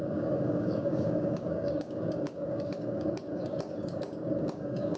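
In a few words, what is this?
hammer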